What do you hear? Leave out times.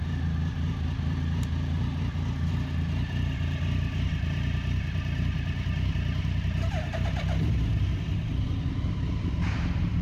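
Motorcycle engine cold-started.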